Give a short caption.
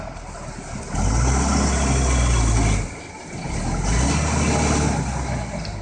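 Heavy goods truck's diesel engine running as the truck creeps along, a low rumble that swells and drops away several times.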